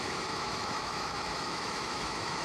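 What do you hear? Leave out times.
Rental kart's 270 cc four-stroke single-cylinder Honda engine running under racing load, heard onboard.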